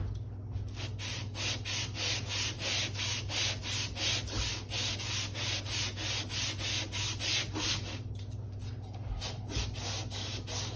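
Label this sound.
sandpaper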